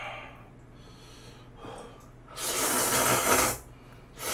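A man slurping spicy stir-fried instant noodles off chopsticks: one long, loud slurp about three seconds in and a short one near the end.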